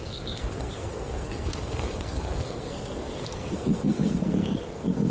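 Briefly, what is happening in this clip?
A young lion moaning in distress during a painful seizure.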